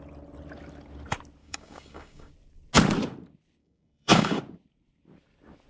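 Two shotgun shots about a second and a half apart, fired at flushing teal from a kayak, each sharp with a short fading tail. A few small knocks come before them.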